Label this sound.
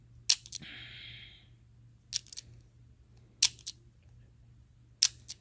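combination padlock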